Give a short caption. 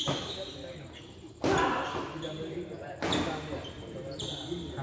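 Badminton racket strikes on a shuttlecock during a doubles rally.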